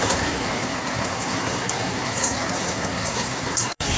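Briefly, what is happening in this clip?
Sliced sponge gourd cooking in a pot of tomato gravy over a gas burner, making a steady sizzling hiss with a few small pops.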